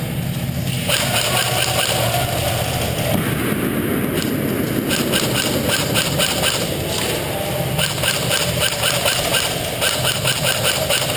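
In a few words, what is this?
airsoft gun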